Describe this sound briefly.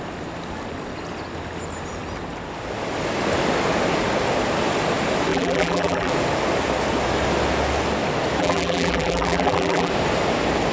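Swollen river in flood rushing.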